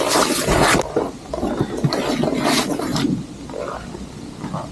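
A backpack being picked up and handled: loud rustling of its fabric and straps for about a second and a half, then a second burst of rustling about two and a half seconds in, trailing off into quieter scattered scuffs and ticks.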